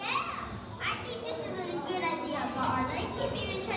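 A group of children's voices calling out and chattering at once, high-pitched and overlapping, with sharp rising shouts about a third of a second and a second in.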